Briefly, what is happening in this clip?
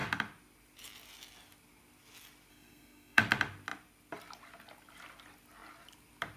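Metal spoon scraping and pressing boiled tamarind pulp through a plastic sieve: soft, irregular scrapes and clicks.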